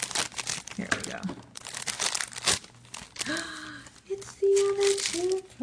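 A crinkly black foil blind-box bag crackling and tearing as it is cut open with scissors and pulled apart for about three seconds. After that, a woman's drawn-out wordless vocal sounds, like excited cooing, take over.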